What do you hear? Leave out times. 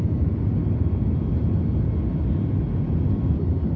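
Jet airliner's engines and rushing air during the climb just after takeoff, heard inside the cabin by the wing: a loud, steady, low rumble with a faint steady whine above it.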